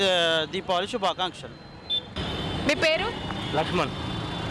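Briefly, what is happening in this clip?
People talking over a steady background of street traffic.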